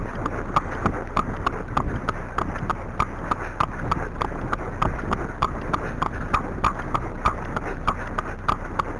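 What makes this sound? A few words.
horse hooves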